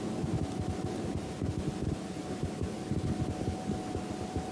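A quick, irregular run of dull low knocks and thumps, handling noise as a small white bass is swung aboard on a fishing rod and grabbed by hand, over a faint steady hum.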